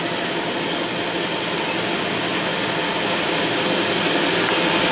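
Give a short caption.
EP05 electric locomotive creeping along at shunting speed, its motors and blowers humming and growing louder as it comes closer, with a few sharp clicks from the running gear.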